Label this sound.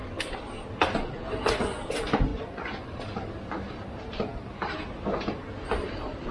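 footsteps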